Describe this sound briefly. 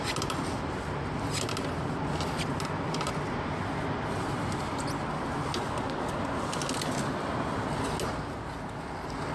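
Steel frame and cable reel of a push-rod sewer inspection camera clicking and rattling now and then as it is handled and the cable is fed out, over a steady background noise.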